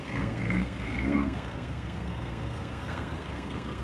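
Cars rolling slowly past in queued traffic, their engines running low and steady, with a louder swell about a second in.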